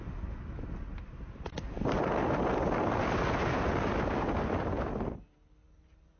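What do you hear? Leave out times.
Road and wind noise inside a moving car.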